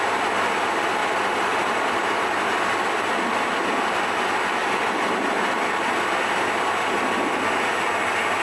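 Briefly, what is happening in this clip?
Single-engine light aircraft's piston engine and propeller running steadily, heard from inside the cabin as a loud, even drone while the plane rolls along the runway.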